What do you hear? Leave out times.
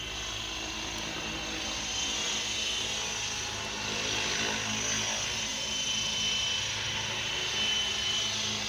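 Align T-Rex 700E DFC electric RC helicopter on a 12S LiPo pack, its rotor spooling up and the model lifting off into a hover.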